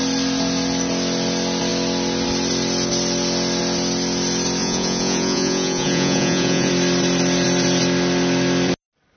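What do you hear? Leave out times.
Gravity-feed paint spray gun hissing steadily as it sprays wood polish, with a steady low hum underneath.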